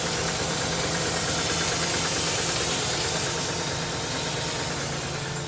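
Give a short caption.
Hino Profia heavy truck's diesel engine idling steadily.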